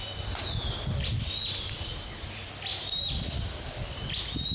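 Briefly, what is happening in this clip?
Forest ambience: a string of short, high bird calls, many with a quick downward hook, over a steady high insect drone and an irregular low rumble.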